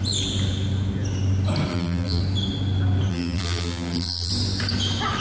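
Badminton play on an indoor court: short high squeaks of shoes on the court surface and sharp racket strikes on the shuttlecock, the loudest cluster about four seconds in, over a steady low hum.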